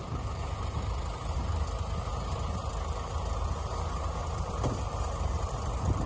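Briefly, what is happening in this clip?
Farm tractor engine running steadily while the tractor moves a trailer on a hitch bar mounted on its loader bucket.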